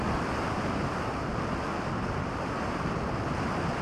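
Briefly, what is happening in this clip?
Wind rushing over the microphone of a camera mounted under the wing of a radio-controlled model plane in flight: a loud, steady roar of airflow that dips a little and swells again.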